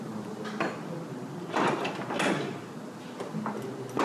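Metal clinks and knocks of a long 8 mm wrench working under the EGR cooler of a 6.0 Powerstroke diesel: two sharp clacks near the middle, about two-thirds of a second apart, with a few lighter ticks around them.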